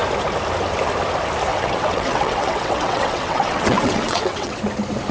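Water trickling and lapping around the GoSun Elcat Splash inflatable boat as it runs on its electric outboard. The motor is quiet enough that the water is the main sound. There are a couple of light knocks about three and a half seconds in.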